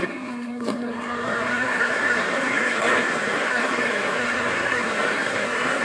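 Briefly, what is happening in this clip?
Propane-converted gas furnace answering a call for heat.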